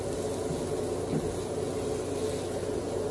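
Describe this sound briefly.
Onion and garlic sizzling steadily in hot oil in a pan, the garlic just starting to brown.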